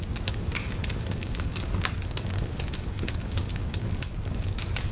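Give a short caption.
Wood fire burning, with frequent sharp crackles and pops from the burning logs over a steady low rumble of the flames.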